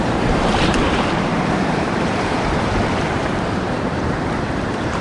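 Small waves washing over a rocky reef shelf: a steady rush of surf, with wind on the microphone and one faint click about half a second in.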